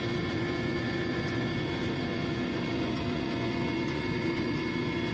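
Helicopter turbine and rotor noise heard from aboard: a loud, steady drone with several held tones that do not change.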